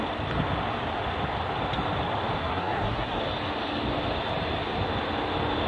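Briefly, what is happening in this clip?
Jet engines of a twin-engined regional jet rolling along the runway: a steady, dense rushing noise with a thin high whine running through it.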